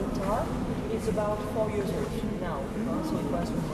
Rouen, France - Rouen cathedral
Indide the Rouen cathedral, with a group of tourists.
July 2016